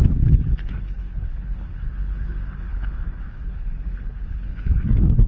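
Wind rumbling on the microphone over a steady hum from a jet ski, the rumble strongest at the start and again near the end.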